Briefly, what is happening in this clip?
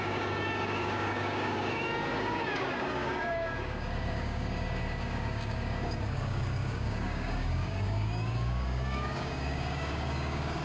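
Tractor engine running under load, driving a Siloking feed mixer wagon as it unloads feed. The revs drop.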